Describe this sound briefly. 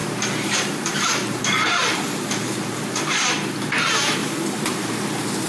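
Metal spatulas scraping and chopping across a flat-top steel griddle as a big batch of scrambled eggs is turned, in a string of short scrapes that come in quick bunches.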